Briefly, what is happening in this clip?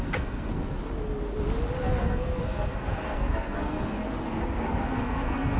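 City street traffic heard from a bicycle: a low, constant rumble, with vehicle engines whose pitch slowly rises and falls as they pass.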